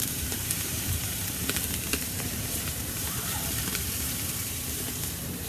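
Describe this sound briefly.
Prime rib roast sizzling as it sears on the grate over hot charcoal, with scattered small crackles.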